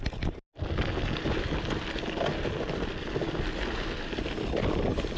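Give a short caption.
Kross Esker 2.0 gravel bike being ridden.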